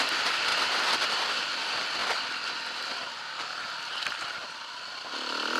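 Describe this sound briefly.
KTM 350 EXC-F enduro bike's single-cylinder four-stroke engine revving up and down under way, with heavy wind rush on the helmet-mounted camera.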